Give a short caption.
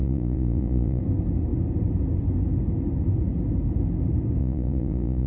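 Airbus A320 cabin noise on approach to landing: jet engine and rushing airflow heard from inside the cabin as an even, deep drone with a faint steady whine above it.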